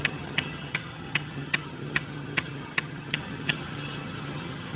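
Piston of a Yamaha Scorpio 225 being rocked by hand in its cylinder bore, clicking against the bore wall about three times a second, about ten clicks that stop near the end. The loose clatter shows a worn piston with too much play in the bore, the cause of the engine's knocking.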